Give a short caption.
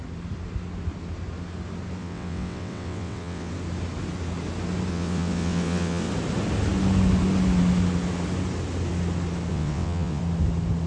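Lamborghini Urus driving through deep floodwater.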